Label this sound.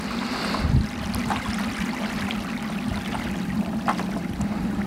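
water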